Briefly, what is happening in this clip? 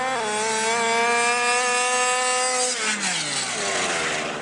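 1/5-scale RC car's two-stroke engine revving up and down as the car is driven, its high buzzing pitch rising and falling several times.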